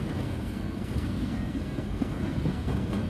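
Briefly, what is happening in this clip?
Covered hopper cars of a freight potash train rolling past: a loud, steady rumble of steel wheels on rail with clicks over the rail joints.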